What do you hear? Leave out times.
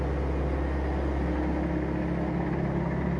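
Ditch Witch SK3000 mini track loader's engine running steadily as the machine drives while carrying a grapple load of heavy logs.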